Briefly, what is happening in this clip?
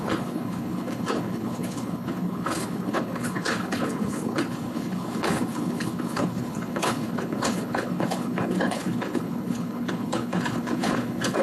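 Screwdriver work on the plastic handle and door frame of an over-the-range microwave as a screw is driven in by hand: an irregular run of small clicks and ticks, with a few louder knocks.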